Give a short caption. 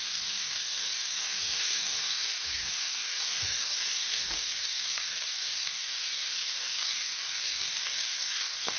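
Sliced pork belly sizzling in hot oil in a nonstick frying pan.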